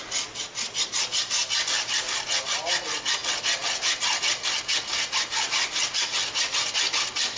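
A hand tool rasping at the end of a water-fed window-cleaning pole in quick, even scraping strokes, about five a second, growing louder about a second in.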